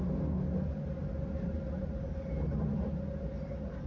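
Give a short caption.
Alstom Citadis tram running between stops, heard from inside the passenger car.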